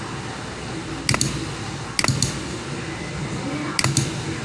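Three sharp computer-mouse clicks, about a second and then two seconds apart, each followed by a fainter click, as points are picked on screen. Faint steady hiss between them.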